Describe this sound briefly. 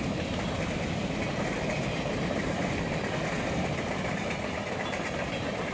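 Freight cars of a long mixed manifest train rolling past at speed: a steady, loud rumble and clatter of steel wheels on the rails.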